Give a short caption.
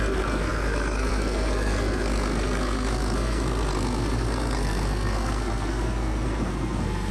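Heavy diesel construction-machine engine running steadily.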